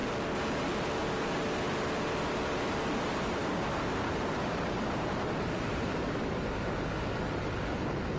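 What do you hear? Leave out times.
Heavy wind noise buffeting the microphone of a Ducati Monster 797 at full speed, around 200 km/h, with the bike's V-twin engine holding a steady high note underneath.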